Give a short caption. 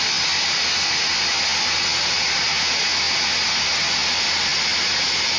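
Vertical band saw cutting lengthwise through a mahogany log, a steady high-pitched whine and hiss of the blade in the wood with the machine's hum beneath.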